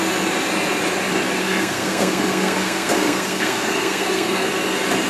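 Xiaomi Mi robot vacuum running: a steady motor and suction hum with a constant low tone.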